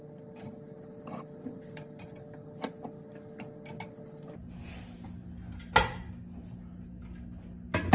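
Light clinks of glass canning jars as they are set into a pressure canner. Then one loud metal clank, and near the end a quick cluster of clanks as the canner lid is handled and set onto the pot.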